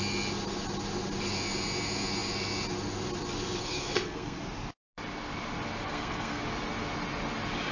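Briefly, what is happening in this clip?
Ultrasonic cleaning tank running with its water-circulation pump: a steady mechanical hum carrying several held tones over rushing water.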